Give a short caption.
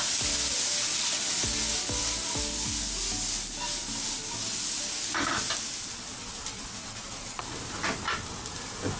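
Chopped onion sizzling in hot oil in a nonstick frying pan.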